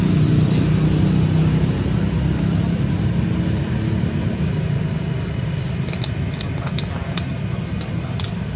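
A steady low rumble of background noise with a faint hum in it, cut by a brief dropout right at the start, and several faint sharp clicks in the last few seconds.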